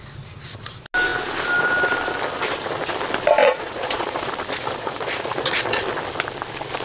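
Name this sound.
boiling pot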